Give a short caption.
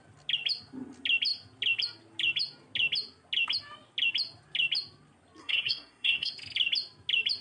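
A single prenjak klawu calling over and over.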